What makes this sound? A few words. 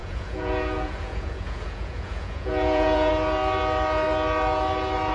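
train horn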